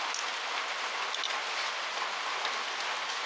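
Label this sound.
screwdriver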